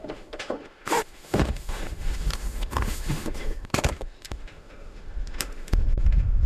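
Wind rumbling on the microphone, louder near the end, with scattered clicks and knocks as a marine shore power cord and its plug are handled.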